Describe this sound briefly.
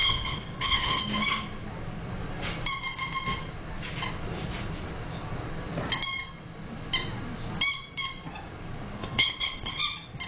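Squeaky rubber ball toy squeaking in quick bursts of short, high-pitched squeaks as a dog bites and chews on it.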